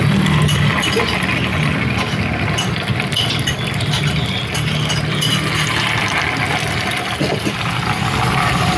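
Hot cooking oil in a frying pan sizzling and bubbling as spoonfuls of corn fritter batter fry, with a couple of sharp clinks of a utensil against the pan, one about midway and one near the end.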